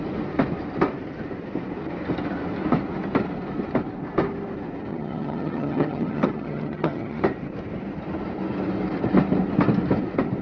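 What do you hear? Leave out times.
Train running along the track, with a steady rumble and sharp clicks of the wheels over the rails.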